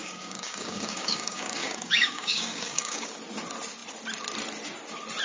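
Zebra finches bathing in a shallow water dish: rapid splashing and wing-fluttering in the water, in quick irregular spatters, with a few short high chirps from the birds mixed in.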